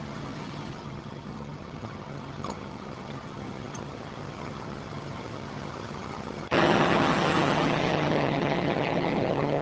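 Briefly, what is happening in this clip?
River water rushing over rapids in a rocky gorge.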